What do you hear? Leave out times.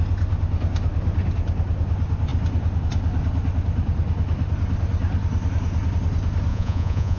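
A tuk tuk's small engine runs steadily under way, heard from the open passenger seat: a low drone with a fast, even pulse that holds steady throughout.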